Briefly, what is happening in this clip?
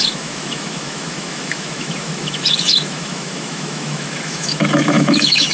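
Small songbirds feeding at scattered seed give short high chirps and calls in scattered bursts.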